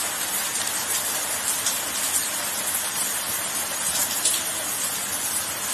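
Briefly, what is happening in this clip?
Steady background hiss, with faint light scratches of a ballpoint pen writing on paper.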